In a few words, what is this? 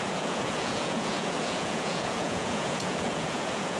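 stream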